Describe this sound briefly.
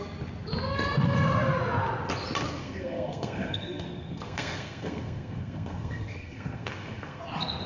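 Badminton rally: irregular sharp hits of rackets on the shuttlecock and thuds of players' footwork on a wooden court, echoing in a large sports hall.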